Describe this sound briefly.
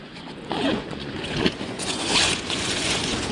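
Footsteps on dry sand with clothing and gear rustling, a few steps standing out, over a steady background of surf.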